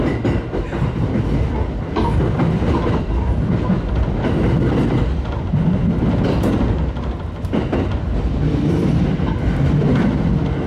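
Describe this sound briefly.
Electric commuter train running at about 40 km/h, heard from inside the front of the train: a steady rumble of wheels on rail, with irregular clacks and knocks as the wheels run over points and rail joints.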